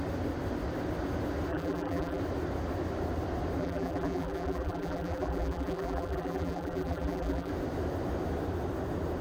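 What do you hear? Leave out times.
Rubber-tyred Montreal Metro MR-73 train running steadily at speed through a tunnel, heard from inside the car: an even, unbroken rolling rumble.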